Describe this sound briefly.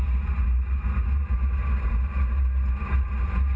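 Hobby stock race truck's engine running hard, heard from inside the cab with a heavy low rumble, the engine note rising and falling as the truck goes around the dirt oval.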